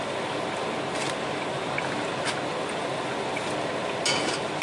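Deep-frying oil sizzling steadily around luqaimat dough balls in a saucepan. Metal tongs click sharply against the pan and wire-mesh strainer twice near the end as the fried balls are lifted out.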